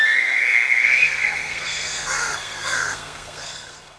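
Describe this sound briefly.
Bull elk bugling.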